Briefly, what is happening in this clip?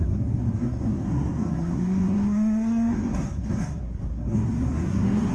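Dirt-track Sportsman race car's engine heard from inside the cockpit.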